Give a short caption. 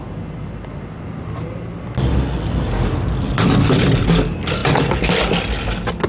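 BMX bike crashes.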